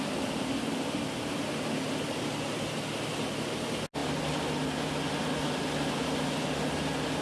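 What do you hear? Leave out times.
Single-phase compact multipass rice mill running: a loud, steady mechanical drone with a low hum from its belt-driven huller and other stages.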